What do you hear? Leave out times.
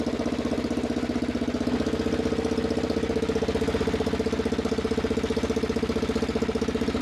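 John Deere lawn tractor's replacement 16 hp engine running steadily.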